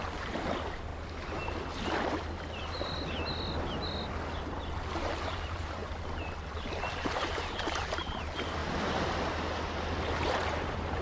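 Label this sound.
aquarium filter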